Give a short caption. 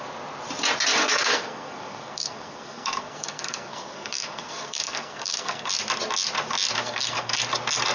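Hand ratchet clicking in short strokes as a nut is tightened down on a battery terminal.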